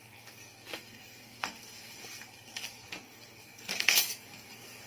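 Scattered light clicks and rustles of objects being handled on a table, the loudest a short cluster about four seconds in, over a steady low hum.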